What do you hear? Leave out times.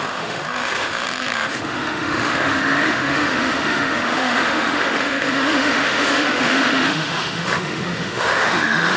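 Motocross bikes racing.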